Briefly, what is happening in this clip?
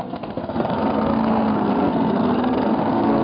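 Walk-behind lawn mower's small engine running steadily, left running to use up its fuel before winter storage. Its speed sags slightly a couple of times.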